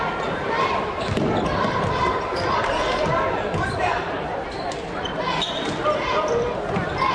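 A basketball dribbled on a hardwood gym floor, with shouting voices echoing in the large gymnasium.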